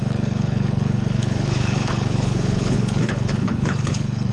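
A riding lawn mower's engine runs steadily as it tows a wagon over rough woodland ground, with scattered knocks and clatters from the bouncing wagon.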